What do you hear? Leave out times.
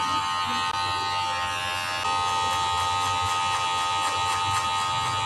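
Electric hair clippers buzzing steadily while cutting short hair at the nape for a taper.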